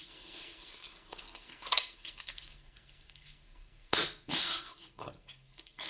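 Close-miked mouth sounds of chewing bubble gum and candy: wet clicks and smacks, with a few louder sharp snaps about two seconds in and again just past four seconds.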